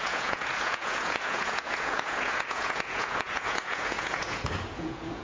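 Audience applauding with many fast claps, dying away about three and a half to four and a half seconds in.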